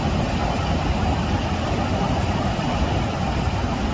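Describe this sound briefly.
Maligne River rapids rushing over limestone boulders and ledges: a steady, unbroken noise of white water.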